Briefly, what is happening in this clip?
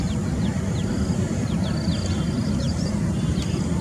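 Outdoor lakeside ambience: a steady low rumble.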